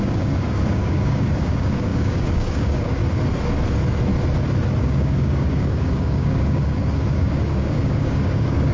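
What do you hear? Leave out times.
Orion VII third-generation CNG transit bus heard from inside while under way.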